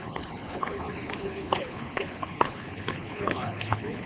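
Footsteps of several people walking on hard paving, sharp shoe clicks at about two a second, with voices in the background.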